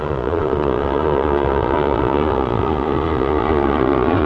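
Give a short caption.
Boeing 787-9 airliner's jet engines passing by on approach with gear down.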